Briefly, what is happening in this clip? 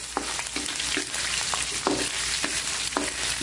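Beef strips frying in hot oil in a wok, a steady sizzle, stirred with a wooden spatula that scrapes and taps against the pan.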